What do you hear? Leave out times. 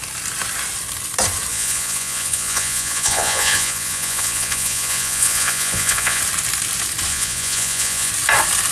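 Food sizzling in a frying pan, a steady hiss.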